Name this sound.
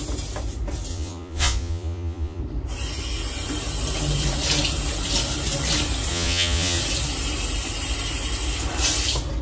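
kitchen tap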